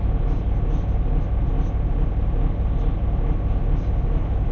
Boat 2022-05-03 19.36.33 In1
Short boat trip to cross the Aberdeen Typhoon Shelter(Aberdeen to Ap Lei Chau) in Hong Kong. Recorded with Sennheiser AMBEO Smart Headset.
field-recording, boat, Hong-Kong, Binaural